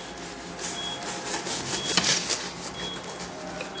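Chef's knife sawing back and forth through a parchment-paper-wrapped burrito: a scraping, crinkling paper sound in repeated strokes, loudest around the middle.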